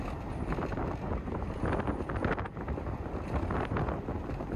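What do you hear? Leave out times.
Road and engine noise of a moving car, a steady rumble that rises and falls, with wind buffeting the microphone at the side window.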